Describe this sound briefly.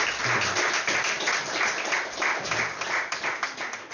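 A small audience applauding with many hands clapping.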